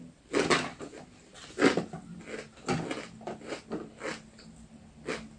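Close-up eating sounds: chewing with soft crunches, and a plastic fork picking through salad in a clear plastic tub, heard as a scattered series of short clicks and crackles.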